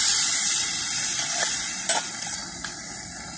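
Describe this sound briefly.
Pot of broth simmering over a wood fire, with a few light clicks and taps.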